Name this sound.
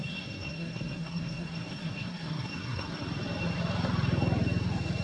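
vehicle engine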